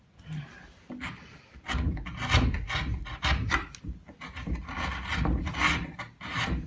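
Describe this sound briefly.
Small hand carving chisel cutting and scraping into a wooden relief panel: a quick, irregular series of short cutting strokes.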